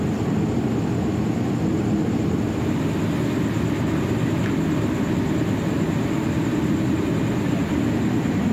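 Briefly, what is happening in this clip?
Passenger train standing at a station with a steady low engine hum and a faint high whine.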